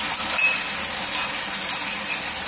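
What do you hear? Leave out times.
Wet ground masala paste (onion, tomato, garlic and ginger) poured into hot oil in a kadhai, sizzling loudly as it hits.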